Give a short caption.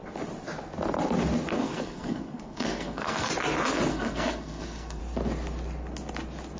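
A knife slitting packing tape on a cardboard box and the flaps being torn and pulled open: irregular bursts of scraping, ripping and crinkling, with a few knocks of the box against the table.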